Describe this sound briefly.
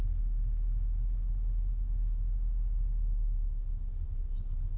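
Peugeot 406 car on the move: a steady low rumble of engine and road noise.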